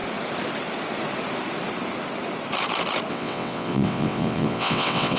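Nikon D750 DSLR shutter firing in two short bursts of rapid clicks, about four frames and then about five, some two seconds apart. Under it the steady rush of river water, with wind buffeting the microphone in the second half.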